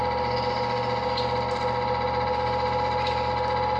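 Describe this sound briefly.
8mm film projector running: a steady mechanical whine held on several pitches.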